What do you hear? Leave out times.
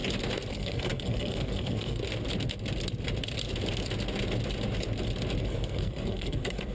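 Heavy storm rain beating densely on a car's roof and windscreen, heard from inside the cabin over the steady rumble of the car's engine and tyres on the wet road.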